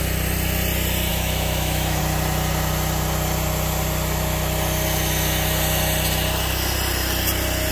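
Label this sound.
log splitter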